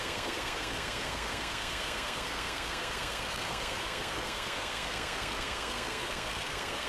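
Loud, steady rushing noise of a hovering rescue helicopter: rotor wash and wind on the open-door microphone, unchanging throughout.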